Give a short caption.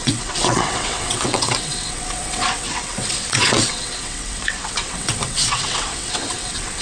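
Scissors snipping and scraping insulation off the ends of electrical wire: irregular small clicks and snips.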